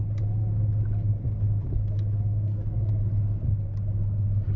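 Vehicle engine running with a steady low drone while driving slowly over a snowy track, heard from inside the cab, with scattered light clicks and knocks.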